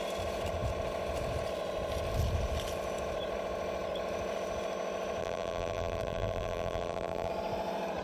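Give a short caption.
The hydraulic pump of a 1/14-scale RC Volvo 480D excavator whines steadily.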